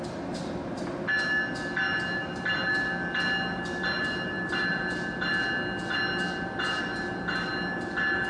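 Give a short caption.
Amtrak AEM-7 electric locomotive and its train rolling past a station platform.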